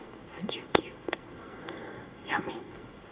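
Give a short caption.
A cat licking another cat's fur up close while grooming: a few faint wet clicks and short rasps of the tongue.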